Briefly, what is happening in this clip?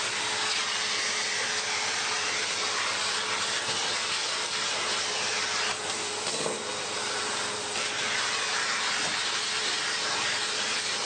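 A vacuum cleaner running steadily with a constant hum, its hose nozzle sucking loose dirt and debris off the casing of an old upright vacuum cleaner.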